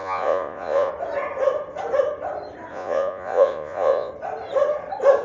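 A dog in an animal-shelter kennel barking steadily, about two barks a second.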